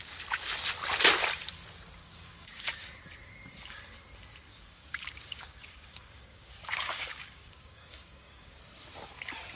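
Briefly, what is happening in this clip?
Hands rummaging through wet, waterlogged grass: scattered rustles with small wet sloshing and splashing sounds.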